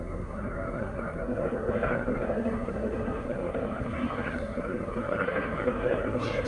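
Steady low background rumble with a faint constant hum and no distinct events.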